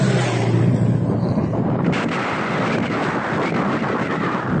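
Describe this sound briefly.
Wind buffeting the microphone on a moving motorcycle.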